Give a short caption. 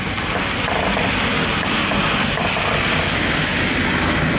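Model railway Class 56 diesel locomotive running along the track.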